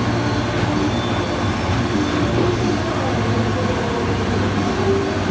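Horizontal glass washing machine running: a steady mechanical hum and rumble from its drive motors and roller conveyor as glass pieces are fed in.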